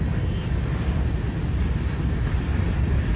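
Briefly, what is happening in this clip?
Covered hopper cars of a freight train rolling past, a steady low rumble of steel wheels on rail.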